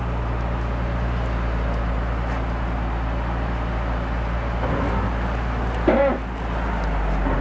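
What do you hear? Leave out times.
A 2006 Dodge Charger's 3.5-litre high-output V6 idling steadily.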